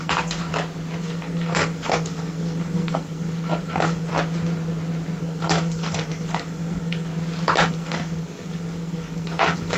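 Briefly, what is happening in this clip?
Dog crunching dry kibble.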